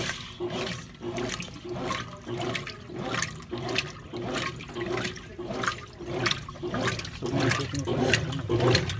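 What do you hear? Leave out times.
Brastemp Clean BWC11 top-loading washing machine in its wash agitation, the agitator swinging back and forth and sloshing the clothes through water in an even, repeating rhythm.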